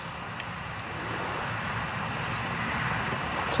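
Steady outdoor background noise, slowly growing louder, with a couple of faint ticks; no shot is heard. A man's voice starts right at the end.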